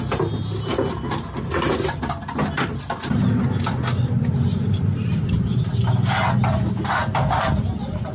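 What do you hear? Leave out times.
Metal parts and hand tools clinking and knocking in irregular strokes.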